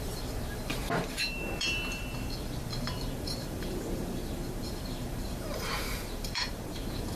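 A few light metallic clinks and knocks as the finned cylinder of a Stihl MS 290 chainsaw is handled and worked down over the piston. The loudest knock is about a second in, one clink rings briefly, and another sharp click comes near the end.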